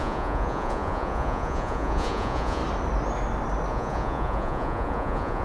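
Steady background hiss with a low hum underneath: room tone. A few faint, high, wavering chirp-like tones come and go in the middle, with a few faint clicks.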